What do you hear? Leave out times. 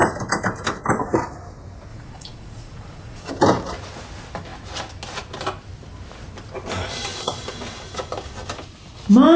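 Clicks and knocks of items being handled and shifted on the shelves of an open refrigerator, in scattered clusters.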